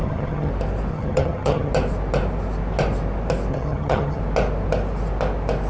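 Marker pen writing on a whiteboard: a run of short, irregular taps and squeaks as letter strokes are drawn, over a faint steady hum.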